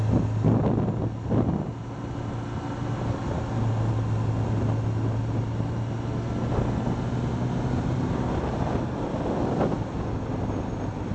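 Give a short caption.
Motorcycle engine running at a steady cruise through bends.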